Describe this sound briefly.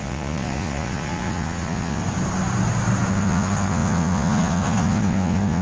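A motor vehicle's engine hum passing by.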